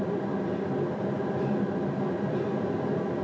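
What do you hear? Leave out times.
Recording of two industrial fans played back as white noise: a loud, steady drone of running fans with a hum of several steady tones.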